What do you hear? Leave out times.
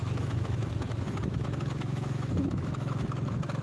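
Small motorcycle engine running steadily while riding along.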